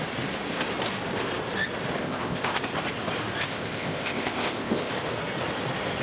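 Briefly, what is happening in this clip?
Intermodal freight train's double-stack well cars rolling slowly past: a steady rumble and clatter of steel wheels over the rail joints.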